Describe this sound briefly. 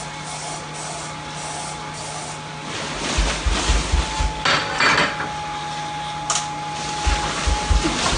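Non-stick cooking spray hissing from an aerosol can in a series of short squirts, with a few knocks, over the steady hum of the inflatable costume's blower fan.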